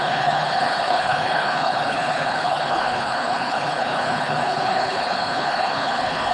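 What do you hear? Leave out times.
Ryobi One+ 18V cordless heat gun running steadily, a constant rush of blown hot air with a faint low motor hum, held against thick black plastic to soften it.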